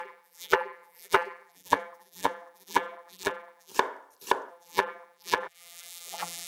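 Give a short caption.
Vegetables sizzling in hot oil in a frying pan, with a few scrapes and clicks of a wooden spatula. The sizzling stops and gives way to a single knock.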